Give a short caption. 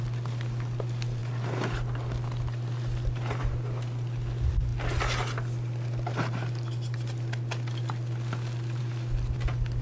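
Reformed gym chalk bars being crushed and crumbled by hand.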